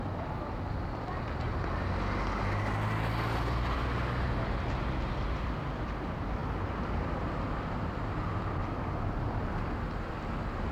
Berlin: Vermessungspunkt Friedelstraße / Maybachufer - Klangvermessung Kreuzkölln ::: 28.01.2011 ::: 17:03
Berlin, Germany, January 2011